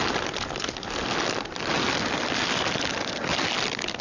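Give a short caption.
Close rustling and crunching handling noise.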